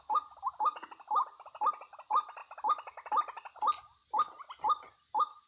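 White-breasted waterhen calls: a long run of short, harsh, upward-hooked notes at about two a second, spacing out slightly toward the end.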